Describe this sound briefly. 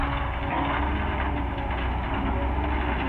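Diesel engine of a nearby excavator running steadily.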